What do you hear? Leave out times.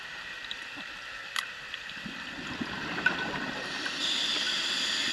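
A scuba diver breathing through a regulator underwater, in slow regular breaths: the hiss of each inhale alternates with the low bubbling rumble of the exhaled air.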